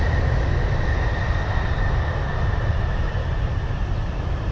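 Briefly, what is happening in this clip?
Twin-engine turboprop airliner at take-off power, lifting off and climbing away: a steady engine roar with a high propeller whine, slowly fading as it departs.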